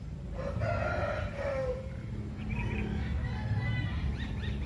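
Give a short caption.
Small birds chirping in short, quick calls.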